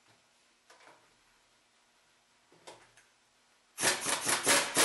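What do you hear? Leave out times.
Pneumatic impact wrench hammering on the top nut of a front strut held in a spring compressor, to take the nut off so the spring can be moved to the new strut.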